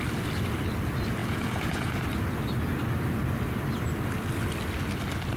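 Outdoor bird ambience: faint, scattered short bird chirps over a steady low rumble, with a brief run of quick ticks about two seconds in.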